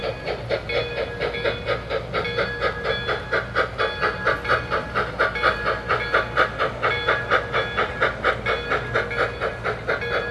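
Sound decoder (Soundtraxx 4400 series) in an O-scale model of a Northern Pacific Q-3 steam locomotive playing a steady steam exhaust chuff, about four beats a second, as the engine runs past. The chuffing is loudest in the middle, with a steady tone underneath that fades out for a while in the middle.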